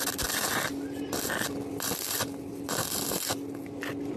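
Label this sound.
arc welder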